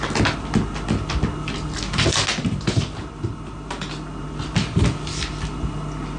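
Cat playing with cotton swabs on a wooden floor: scattered light taps and knocks of paws and a batted swab, the strongest a little over two seconds in and about five seconds in.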